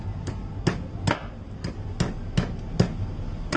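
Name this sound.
knife chopping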